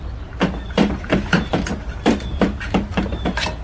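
Sharp plastic clicks and knocks, about a dozen at uneven intervals, as a moulded plastic connector is pried and worked loose from the top of a sealed lead-acid battery.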